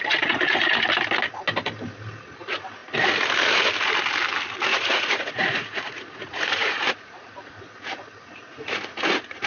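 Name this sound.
pouring flakes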